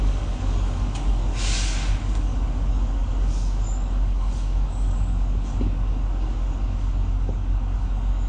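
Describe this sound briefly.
Semi-truck diesel engine idling with a steady low rumble.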